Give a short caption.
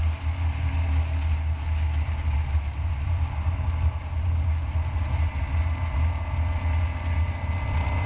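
In-cabin sound of a 1991 Honda NSX's mid-mounted 3.0-litre V6 pulling hard at track speed over a steady low rumble.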